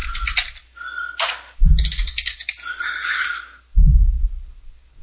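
Computer keyboard typing in short bursts of keystrokes, with a couple of heavier low thuds about two and four seconds in.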